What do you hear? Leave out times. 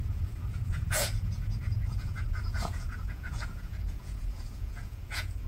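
Senior Shih Tzu sniffing hard as she noses through the fleece strips of a snuffle mat for hidden treats, with soft rustling of the fabric. Faint, with a handful of louder short sniffs scattered through.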